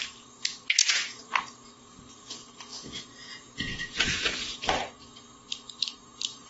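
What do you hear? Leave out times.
Dried plaster being scraped and chipped with a hand tool: a close run of short crunching, scratching strokes.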